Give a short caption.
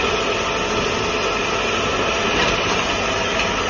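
Komatsu tracked hydraulic excavator's diesel engine running steadily as it digs and moves soil.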